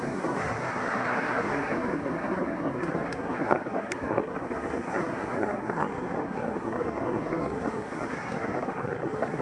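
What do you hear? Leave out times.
Steady rush of road traffic and moving air heard from a cyclist's helmet-mounted camera, with car and van engines in slow traffic.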